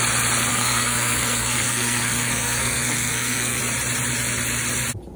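Chicken pieces in a thick chilli sauce sizzling in a frying pan: a steady hiss over a low hum, cutting off suddenly about five seconds in.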